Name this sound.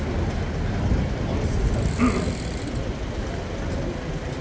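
tram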